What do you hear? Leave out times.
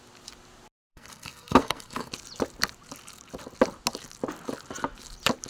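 Metal spoon stirring and mashing grated raw mango with fermented fish paste, onion and chili in a ceramic bowl.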